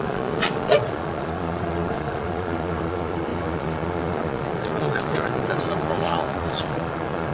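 Steady road and engine noise heard inside a car's cabin while driving at highway speed, with one short sharp click about half a second in.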